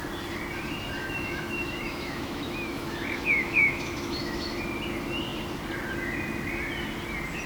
Beselich Niedertiefenbach, Ton - evening ambience
place revisited, warm summer evening
(Sony PCM D50, internal mics)
Germany